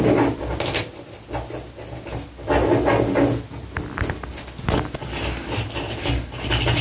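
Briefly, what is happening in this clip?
Irregular soft scrapes, taps and rubbing on a bathtub's surface as a pet rat moves about and a hand moves near it.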